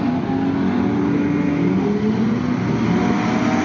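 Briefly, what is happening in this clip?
A pack of standard saloon race cars lapping a dirt speedway oval. Several engines run at once, their notes rising and falling over and over as the cars accelerate and back off through the corners.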